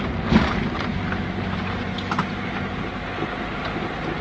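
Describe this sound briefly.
Car engine and road noise heard from inside the cabin while driving.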